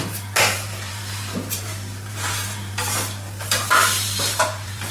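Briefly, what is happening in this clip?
Metal bench scraper sliding over a granite countertop, lifting set chocolate off the stone in curls: irregular short scrapes and clicks, some a little louder than others.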